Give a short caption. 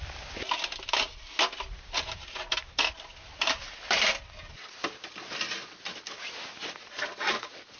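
Folding sheet-metal wood stove being unpacked and assembled.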